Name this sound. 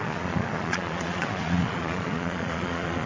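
background noise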